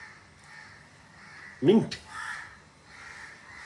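Crows cawing faintly in the background, a soft call about once a second.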